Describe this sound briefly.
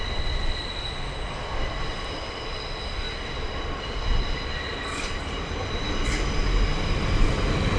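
A High Capacity Metro Train (electric multiple unit) approaches with a steady high whine.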